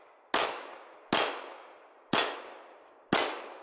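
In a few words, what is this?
pistol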